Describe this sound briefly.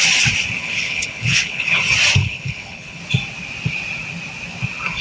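Wind gusting in a snowstorm, buffeting the microphone with a low rumble.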